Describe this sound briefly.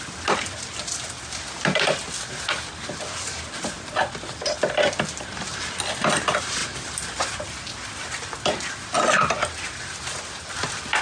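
Pliers turning the threaded compression strut of a steel Simpson Strong-Tie BVLZ brick veneer bracket, which is stiff to wind out. Irregular metal clicks and short scrapes, in several clusters.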